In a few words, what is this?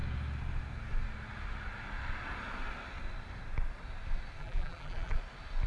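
car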